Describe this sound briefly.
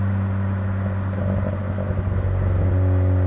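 Car engine and exhaust droning at a steady cruise.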